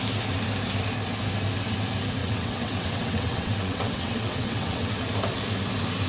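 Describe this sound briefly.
Bottle gourd slices and green chillies sizzling in a little oil in a nonstick pot while a spatula stirs them, with a steady hiss and a few clicks of the spatula against the pot.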